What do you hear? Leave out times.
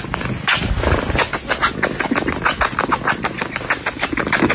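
Close-up sounds of a tabby cat held against a person's face.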